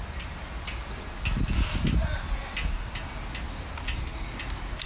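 Handheld microphone noise with no engine running: a low rumble that swells about one and a half seconds in, and scattered light clicks.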